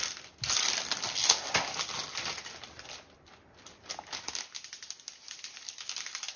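Plastic crinkling and rustling as a diamond painting canvas in its clear plastic film is handled and unrolled, louder in the first couple of seconds, then quieter light rustles and ticks.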